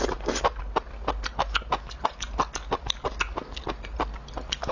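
Close-miked wet chewing and lip smacking of a mouthful of chili-sauced fried skewer food, a quick, even run of sticky clicks and smacks.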